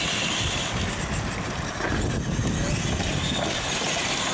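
Two radio-controlled monster trucks racing across a dirt track: a steady noise of their motors and knobby tyres running over loose dirt.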